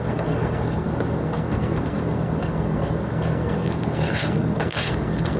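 Graphite pencil scratching faintly on graph paper as lines are drawn, with a few short, louder strokes near the end.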